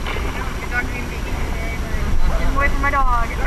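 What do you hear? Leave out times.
Indistinct voices talking, heard in short scattered bursts over a steady low rumble.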